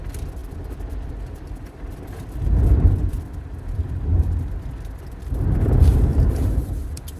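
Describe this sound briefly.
Thunder heard from inside a car in a rainstorm.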